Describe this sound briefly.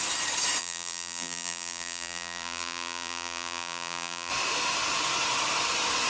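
Homemade band sawmill running, its blade cutting through a teak log with a steady, loud hiss.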